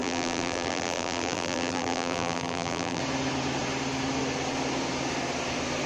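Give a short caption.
Steady machinery noise: an even, loud hiss with a constant low hum running underneath, unchanging throughout.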